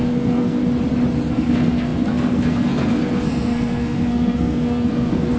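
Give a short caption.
Passenger ferry's engines running, a steady drone with a constant low hum over a rumble.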